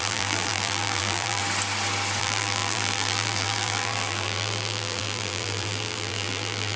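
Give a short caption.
Eudora Luftikus 455S washer-dryer running: a steady low hum under an even hiss, with a click or two.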